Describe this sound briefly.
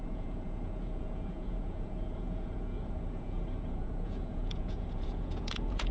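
Steady low rumble of a car's engine and road noise, heard from inside the cabin.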